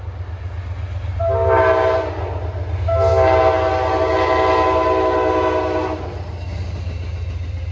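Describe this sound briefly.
Diesel locomotive air horn sounding three blasts (long, short, long), with the low rumble of a passing train under it. After the horn, the train's rumble carries on with faint high wheel squeal and slowly fades.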